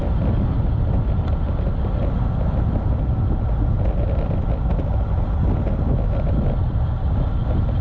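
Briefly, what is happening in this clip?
Steady wind noise on the camera microphone, with the tyre and road noise of a road bike riding along.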